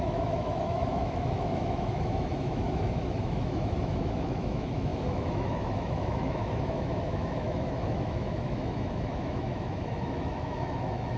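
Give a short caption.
Canada Line SkyTrain running through a tunnel, heard from inside the car: a steady rumble of wheels on rail with a motor hum.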